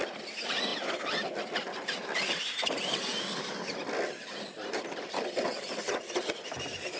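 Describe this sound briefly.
Radio-controlled monster trucks racing on dirt. Their electric motors and gear drives whine, rising and falling in pitch as the trucks accelerate and let off, with repeated sharp knocks and clatter from jumps, landings and crashes.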